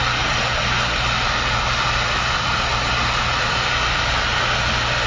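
Electric heat gun running steadily, its fan blowing hot air to shrink clear heat-shrink tubing over a battery cable label, with a steady low hum under the rush of air. It stops abruptly near the end.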